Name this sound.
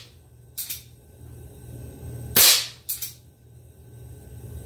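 BB gun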